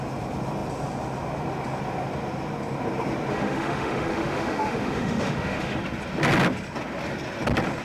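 Steady road rumble of a heavy truck driving, heard from inside its cab, broken near the end by a loud crash of collision with an oncoming truck, followed by two more sharp bangs about a second apart as debris strikes.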